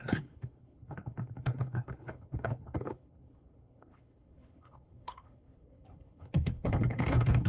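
Kitchen handling noise: a run of knocks and clicks as a glass jar and measuring cup are handled, a quiet pause, then loud rubbing and bumping right against the microphone near the end.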